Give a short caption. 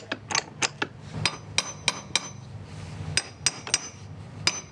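Hammer tapping a tight-fitting metal rudder gudgeon (rudder shoe) onto a sailboat's skeg.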